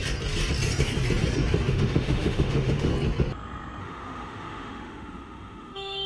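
Loud rumbling noise on a motorcycle helmet camera that cuts off suddenly about three seconds in, giving way to a quieter motorcycle on the move. Near the end a horn beeps twice in quick succession.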